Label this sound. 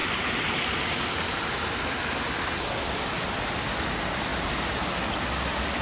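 waterfall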